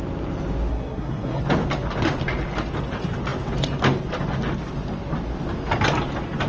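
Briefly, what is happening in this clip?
Kobelco hydraulic excavator's diesel engine running steadily under load while the steel bucket scrapes and knocks through sand, gravel and rocks.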